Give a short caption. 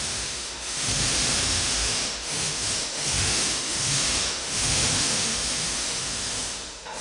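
Paint roller being rolled over a wall or ceiling, a sticky hissing rub that swells and fades with each back-and-forth stroke, broken by brief pauses to reload.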